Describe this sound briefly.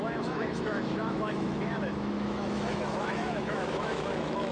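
Street stock race cars' V8 engines running at low pace on a dirt oval during a caution period, a steady engine drone from several cars at once, with voices in the crowd.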